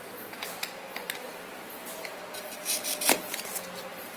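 Cutting through the red paper seal band on a cardboard box: a run of small snips, clicks and paper rustles, with one louder sharp click about three seconds in, and the cut paper being lifted off near the end.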